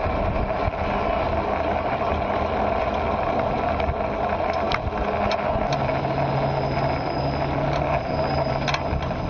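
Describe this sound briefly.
Riding noise picked up by a bicycle-mounted camera: a steady rumble of tyres and wind.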